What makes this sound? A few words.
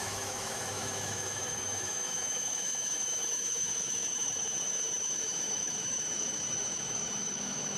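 bullet train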